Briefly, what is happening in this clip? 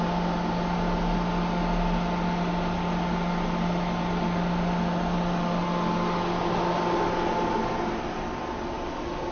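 Mori Seiki NV-5000 CNC vertical machining center powered up and standing idle, giving a steady machine hum with several steady tones.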